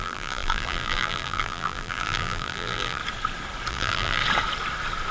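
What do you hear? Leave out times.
Kayak paddle strokes splashing in a shallow flowing river, heard from a helmet-mounted camera.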